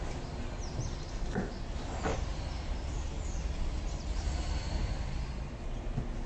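Low outdoor background noise with faint bird chirps, and two soft knocks about a second and a half and two seconds in as a person shifts onto a padded bed in the back of a hatchback.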